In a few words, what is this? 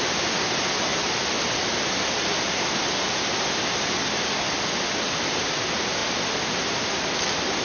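rushing noise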